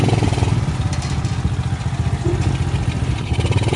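Single-cylinder engine of a Rusi 100cc motorcycle converted into a three-wheeled trike, running steadily with a rapid pulse, easing off slightly around the middle.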